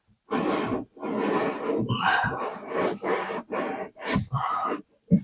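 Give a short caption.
Bronze Blakes seacock plug being lapped into its valve body with valve grinding paste.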